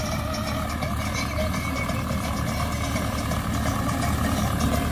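Preet 6049 tractor's 60 HP diesel engine running steadily under load in second high gear while driving a PTO cutter through straw, getting slightly louder as it comes closer.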